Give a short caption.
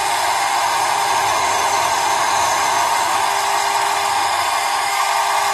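Small metal lathe running with a steady motor whine while a boring bar cuts the internal 8-degree taper of a steel collet chuck, fed in by hand on the compound slide.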